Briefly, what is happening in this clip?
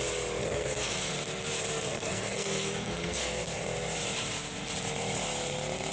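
Backpack brush cutter engine running at high speed while its cutting head slices through tall grass and weeds, the engine pitch wavering as it takes the load.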